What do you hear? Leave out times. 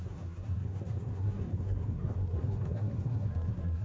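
Siemens Avenio tram running along the rails, heard from inside the driver's cab: a steady low rumble of wheels and running gear.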